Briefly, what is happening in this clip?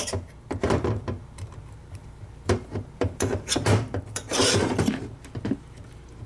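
Small metal parts and hand tools clinking and rattling as a motorcycle transmission is taken apart.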